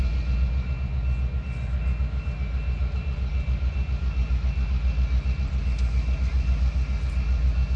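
Locomotive engine running with a deep, rapidly pulsing rumble, and faint steady high tones above it.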